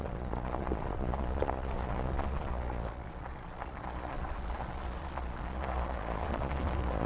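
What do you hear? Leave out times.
Mercedes-Benz GLE SUV driving slowly over loose rock and gravel.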